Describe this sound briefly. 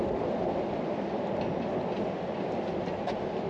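Steady rumble of vehicle traffic on the concrete road bridge overhead.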